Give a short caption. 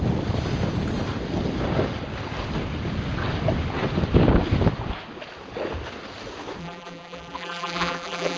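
Sea water rushing and splashing along the hull of a sailing outrigger proa under way, with wind rumbling on the microphone.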